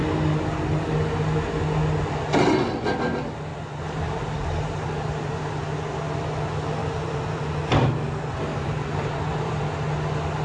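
Hitachi ZX350LCH-6 demolition excavator's Isuzu diesel engine running under hydraulic load as the boom and stick move, a steady hum throughout. Two sharp clunks cut through, one about a quarter of the way in and one about two-thirds in.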